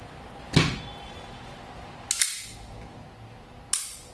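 KJ Works KP-13 gas blowback airsoft pistol being loaded and fired: a loud knock as the magazine is seated, then two sharp cracks about a second and a half apart as the pistol shoots.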